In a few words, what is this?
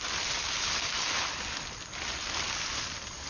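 plastic sheeting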